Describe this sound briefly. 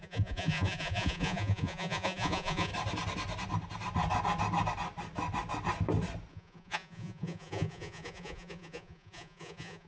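A cloth rubbing finishing oil into the surface of a wooden wine box. The wiping goes in stretches.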